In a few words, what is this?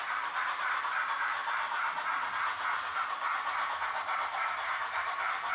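model locomotive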